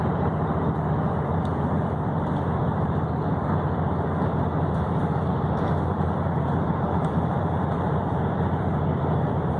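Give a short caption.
Steady road noise of a car driving at highway speed: tyre roar and engine hum at an even level, without change.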